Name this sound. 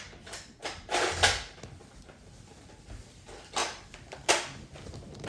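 handling noise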